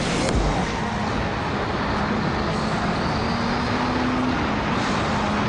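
Motorcycle engine running steadily at speed, heard from an onboard camera under heavy wind noise. The engine note climbs slowly, dips slightly about four seconds in, then holds; there is one thump near the start.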